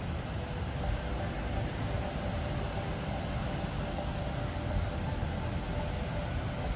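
Niagara Falls: a steady, deep rush of falling water, heaviest in the low end and unchanging in level.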